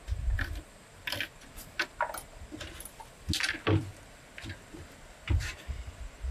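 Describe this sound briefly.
Scattered light knocks, taps and scrapes of boards and hand tools being handled and set down on a wooden plank floor.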